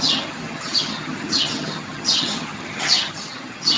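Broom sweeping a dirt yard floor, brushing up dung, straw and dry leaves in regular swishing strokes, about six strokes under a second apart.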